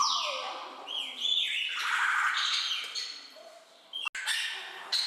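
Several birds calling over one another in an aviary: a run of squawky calls, each sliding down in pitch. The sound cuts out for an instant just before the end.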